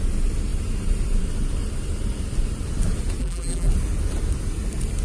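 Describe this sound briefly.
Steady low rumble of a car driving over an unpaved dirt road, heard from inside the cabin: engine and tyre noise, with a few light knocks from the rough ground.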